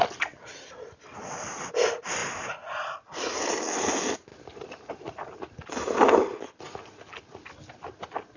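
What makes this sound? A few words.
noodle slurping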